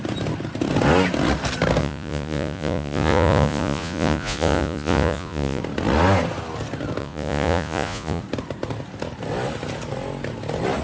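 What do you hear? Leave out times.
Dirt bike engine revving hard with its pitch rising and falling as it is ridden through a sand corner.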